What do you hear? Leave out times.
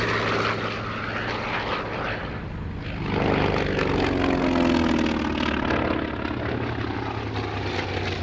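Radial-engined WWII US Navy propeller fighters making low passes, engine and propeller drone sweeping down in pitch as each passes.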